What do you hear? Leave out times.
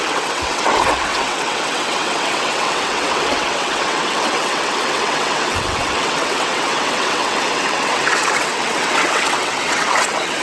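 Steady rush of creek water spilling over a low weir.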